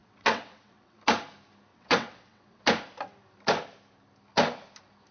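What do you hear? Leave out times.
Bamboo being split lengthwise.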